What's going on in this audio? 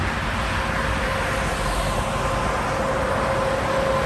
Sound effects > Vehicles
Sun Dec 21 2025 (9)
road, highway